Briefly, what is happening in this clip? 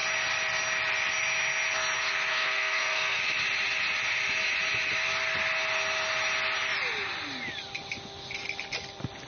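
Small battery-powered electric air pump inflating a sleeping pad, running with a loud, steady high whine.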